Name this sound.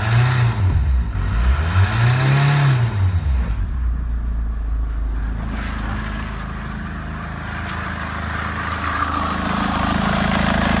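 diesel engine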